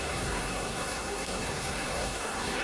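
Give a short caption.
Steady kitchen background hum and hiss, broken by a few brief light knocks or clinks.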